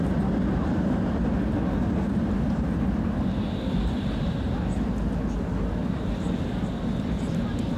nám. Svobody, Brno-střed, Česko - Freedom Square (Náměstí Svobody)
Recorded on Zoom H4n + Rode NTG 1, 26.10.
26 October, 10:00